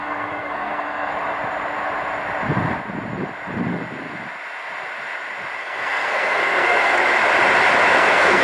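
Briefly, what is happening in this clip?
Freight train of container wagons passing close by. It builds as it approaches.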